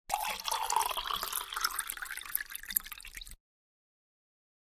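Wet slurping, gobbling sounds of someone eating scraps greedily, lasting about three seconds and cutting off suddenly.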